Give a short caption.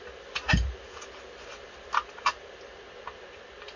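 A few faint, scattered metal clicks as a small screwdriver works a tiny locking screw out of a Browning Auto-5 shotgun's receiver.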